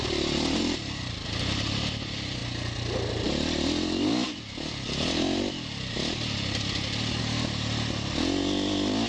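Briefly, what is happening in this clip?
2011 KTM 450SX four-stroke single-cylinder motocross engine being ridden hard, its revs rising and falling repeatedly with throttle and gear changes.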